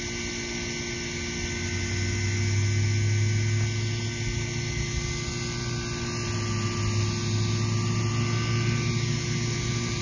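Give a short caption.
Steady mechanical or electrical hum with several fixed tones.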